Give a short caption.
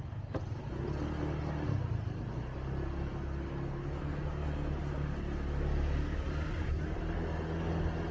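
Motor scooter's small engine running while riding along at a fairly steady speed, its pitch shifting slightly a few times, over a steady rush of road and wind noise.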